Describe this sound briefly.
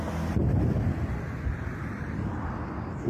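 Street traffic: a car engine running close by, a couple of short car horn toots, and a few sharp thuds.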